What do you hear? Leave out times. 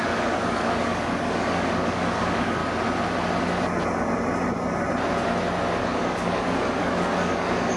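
Ex-Amtrak EMD F40PH diesel locomotives on a passenger train moving slowly past, their engines running steadily and growing louder as they draw near.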